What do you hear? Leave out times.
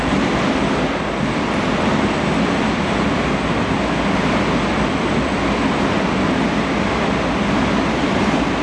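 Automated precast-concrete handling and stacking machinery running, a steady loud mechanical rumble.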